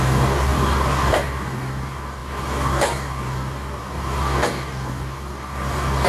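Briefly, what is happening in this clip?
Tractor engine running steadily to power a hydraulic percussion post driver.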